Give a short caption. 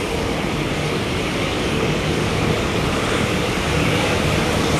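Steady low rumble of road traffic, a continuous hum with no distinct events.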